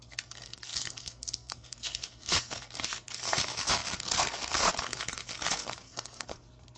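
A 2013 Panini Certified football card pack torn open and its wrapper crumpled by hand: a dense run of crinkling, loudest in the middle, that dies away about a second before the end.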